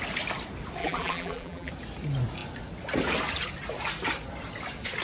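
Footsteps splashing through shallow floodwater, in irregular sloshes, the strongest a little past halfway.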